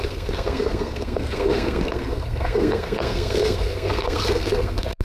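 Someone wading upstream through a shallow creek: irregular sloshing and splashing of legs moving through the water, with scattered small knocks over a steady low rumble on the microphone.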